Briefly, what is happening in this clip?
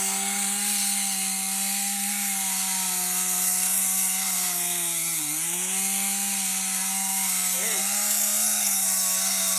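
Two-stroke chainsaw cutting into a resin-rich fatwood stump at high revs.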